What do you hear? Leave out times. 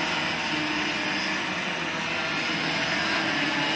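A pack of racing karts passing on track, many kart engines running together in a steady, dense drone.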